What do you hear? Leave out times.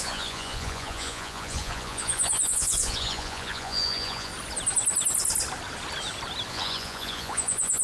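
Bird calls.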